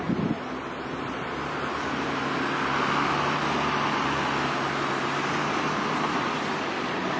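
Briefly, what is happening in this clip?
Diesel bus engines running as buses move off and pass along a street, with general traffic noise.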